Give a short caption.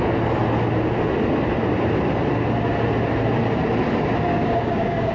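Yokohama Municipal Subway Blue Line 3000S-type train running into an underground station and braking to a stop, a steady rumble with a whine that falls in pitch as it slows.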